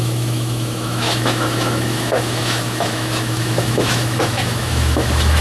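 Steady low electrical hum with a few scattered light clicks and taps, and a low rumble coming in near the end.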